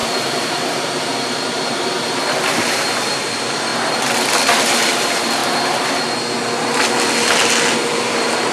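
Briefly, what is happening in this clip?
Bissell CleanView Compact Turbo upright vacuum running steadily.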